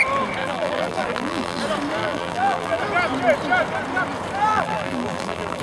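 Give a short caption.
Scattered shouts and calls from rugby players and onlookers over a steady outdoor background of voices.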